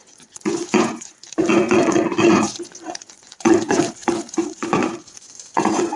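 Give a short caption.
Silicone spatula stirring and scraping churro dough around a stainless steel pot, in irregular bursts of knocking and scraping as the flour is worked into the liquid.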